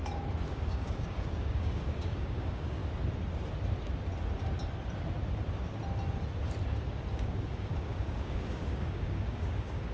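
Steady rushing wind noise buffeting the microphone, heaviest in the low end, with a few faint clicks scattered through it.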